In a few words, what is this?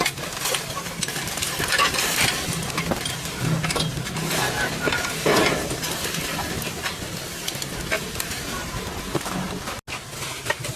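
engine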